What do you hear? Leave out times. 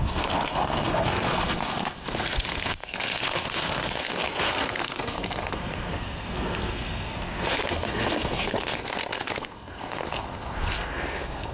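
Plastic sheeting on a garden hoop cover rustling and crinkling in irregular bursts as it is handled and its bungee cords are unhooked, with footsteps on the garden ground in between.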